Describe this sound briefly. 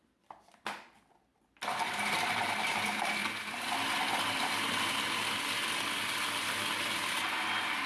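Hard pieces of stale bread clattering as they are dropped into a food processor bowl and the lid is fitted.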